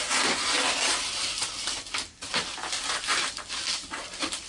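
Plastic packaging wrap crinkling and tearing as an axe bit slices into it, in a series of short rustling strokes, the loudest about half a second in.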